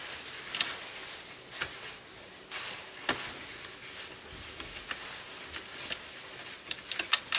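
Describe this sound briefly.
Scattered small clicks, taps and plastic knocks from hands working inside an opened laptop's plastic base, handling small parts and connectors.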